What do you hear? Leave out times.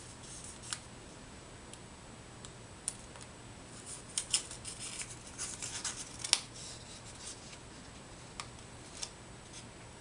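Small sheet of origami paper being folded and creased by hand: faint, scattered crisp crinkles and rustles, with a few sharper snaps.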